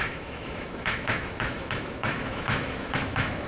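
Chalk writing on a blackboard: a string of sharp, irregular clicks and taps, about three a second, as the strokes of a short phrase are written.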